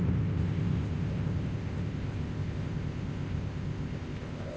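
Steady roar of engine and airflow noise inside the cabin of a Boeing 787-8 airliner.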